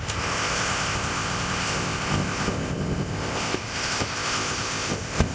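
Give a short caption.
Car engine and road noise heard from inside a slowly moving car, a steady engine hum that changes pitch a few times.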